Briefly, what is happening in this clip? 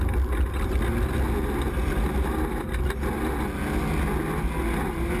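XY 1100R 4x4 buggy's engine running hard at race pace, heard onboard, its pitch rising and falling as the driver accelerates and lifts.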